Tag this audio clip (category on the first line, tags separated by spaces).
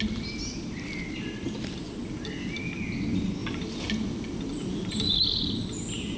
Soundscapes > Nature
alice-holt-forest raspberry-pi natural-soundscape modified-soundscape data-to-sound Dendrophone phenological-recording nature field-recording sound-installation soundscape weather-data artistic-intervention